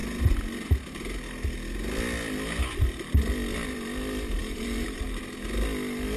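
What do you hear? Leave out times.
Dirt bike engine revving up and down as it is ridden over rough ground, with low thumps and clatter from the bike and a few sharp knocks.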